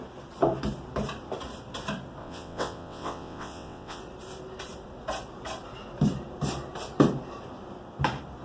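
A stiff-bristled hand brush sweeping sawdust off a freshly drilled wooden piece and its board, making an uneven run of short brushing strokes and knocks. A few heavier thumps come in the second half, and the loudest are near the end.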